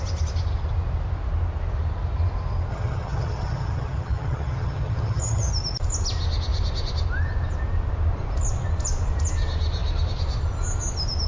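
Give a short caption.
Small songbirds singing in woodland.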